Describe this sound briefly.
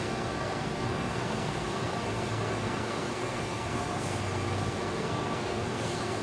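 Centerless grinder with a diamond wheel running steadily while thrufeed grinding carbide rod: an even machine drone and rushing noise with a faint steady whine.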